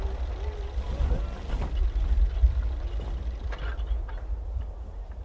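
A low, steady rumble with faint wavering tones gliding up and down above it and a few sharp clicks.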